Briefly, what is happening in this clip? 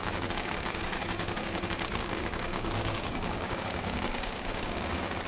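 Nitromethane-fuelled drag racing engine running, a loud, dense, unbroken crackle.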